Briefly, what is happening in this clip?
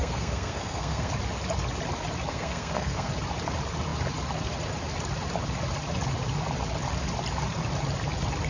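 Shallow mountain creek running steadily, a continuous soft trickle of water over rocks and debris.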